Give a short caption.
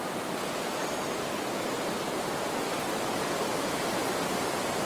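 Soft wind blowing across the marsh reedbeds.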